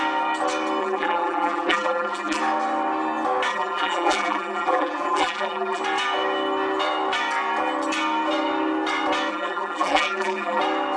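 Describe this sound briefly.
Church tower bells ringing a festive repique: several bells struck over and over in quick succession, their tones ringing on together, calling the faithful to Mass.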